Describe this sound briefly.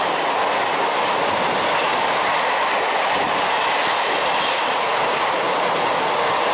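Freight train led by Takargo 6001, a Vossloh Euro 4000 diesel-electric locomotive, approaching and passing at speed.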